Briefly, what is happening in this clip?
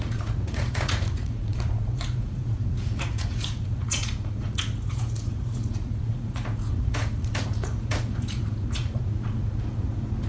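A person chewing a burger with her mouth close to the microphone: faint, scattered wet clicks and smacks of chewing and finger-licking.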